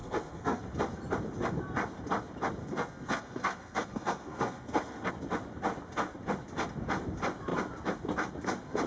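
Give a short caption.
Steam locomotive exhaust beats at the head of the train, a fast, even chuffing heard from an open carriage window.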